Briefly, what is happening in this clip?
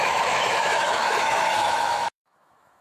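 Passenger train passing at speed close by: the rushing rumble of the coaches grows louder, peaks.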